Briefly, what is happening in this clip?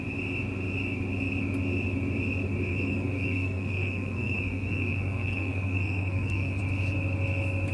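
Crickets chirping in a steady, even rhythm of repeated chirps, with a low steady hum underneath.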